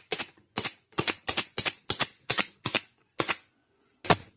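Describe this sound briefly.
Pneumatic brad nailer driving nails into wooden boards.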